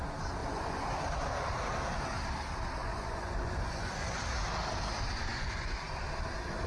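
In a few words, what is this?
wind noise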